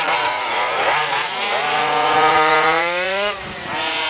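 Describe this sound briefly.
Several large-scale petrol RC buggies racing together, their small two-stroke engines buzzing and revving, with many overlapping tones rising and falling as the cars accelerate, brake for corners and pass by.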